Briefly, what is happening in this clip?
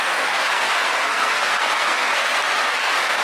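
Shallow stream and small waterfall running over rocks.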